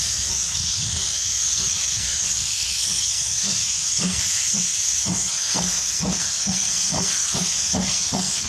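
Steam locomotive starting a train, its open cylinder drain cocks blowing a loud, steady hiss of steam. From about three and a half seconds in, exhaust chuffs come at roughly three a second, and the hiss stops just before the end.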